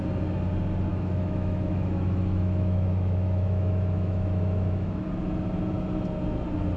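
Fendt Favorit 818 tractor's six-cylinder diesel running steadily under PTO load while it drives the forage wagon's unloading gear. Its low hum eases briefly twice.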